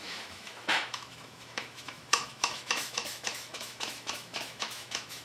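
Trigger spray bottle of glass cleaner spritzed repeatedly onto a sheet of glass: a quick run of short hisses, about four a second.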